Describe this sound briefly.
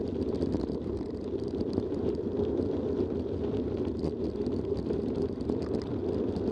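Mountain bike rolling fast on a gravel track.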